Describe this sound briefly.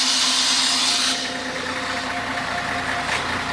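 Inside a 1994 Scania CN113CLL city bus: its diesel engine winds down as the bus slows.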